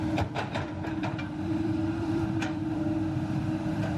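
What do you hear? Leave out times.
Komatsu PC200 hydraulic excavator's diesel engine running steadily under digging load as the machine scoops and lifts wet soil, with scattered sharp knocks.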